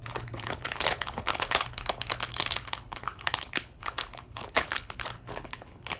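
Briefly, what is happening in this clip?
Plastic Sadia Salamitos snack bag crinkling and crackling as fingers twist and pull at it. The wrapper is hard to tear open.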